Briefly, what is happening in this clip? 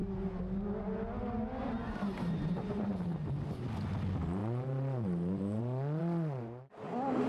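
Peugeot 205 T16 Group B rally car's turbocharged four-cylinder engine revving hard and changing gear, pitch repeatedly climbing and dropping.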